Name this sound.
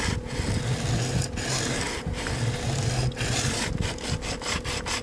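sharpening stone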